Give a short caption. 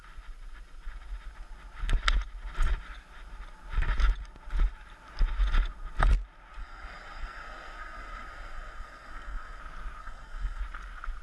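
Wind buffeting a helmet camera's microphone as a mountain bike rolls fast down a dusty gravel trail, with a steady rumble of tyres and rattling.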